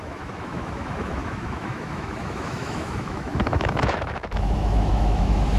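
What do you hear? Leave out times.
Engine and road noise of an elf minibus heard inside its cabin while driving, a steady low rumble.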